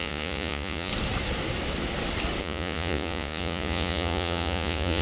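Heavy rain falling steadily on a wet street.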